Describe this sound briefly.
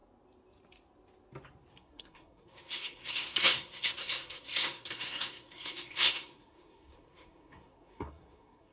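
A metal spoon stirring in a glass cup, clinking against its sides. A few loud clinks come first.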